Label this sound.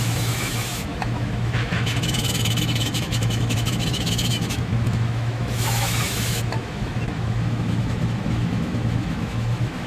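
air spray gun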